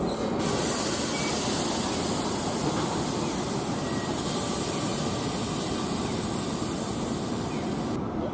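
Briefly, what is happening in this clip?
A Toyama city tram running past and away.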